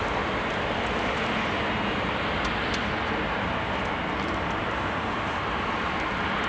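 Jet noise from the two General Electric CF6 turbofans of an Airbus A300-600ST Beluga on final approach to land: a steady, even rush with no change in level.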